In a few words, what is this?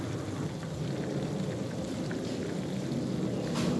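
simmering pot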